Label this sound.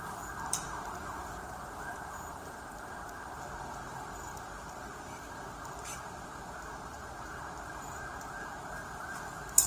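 clothes hanger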